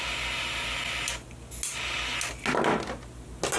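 Butane torch lighter hissing steadily as its flame melts the frayed end of 550 paracord, cutting off about one and a half seconds in. Then a sharp click and two short clattering knocks as the lighter is handled and set down on the cutting mat.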